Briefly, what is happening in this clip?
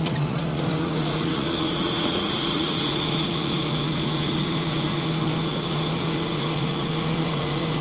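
Kobelco excavator's diesel engine running steadily.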